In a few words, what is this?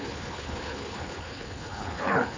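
wildebeest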